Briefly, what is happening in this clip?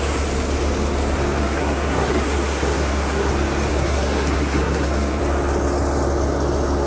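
Tractor-driven peanut thresher and the tractor's diesel engine running steadily under load as peanut plants are fed in, a continuous loud drone with a strong low hum.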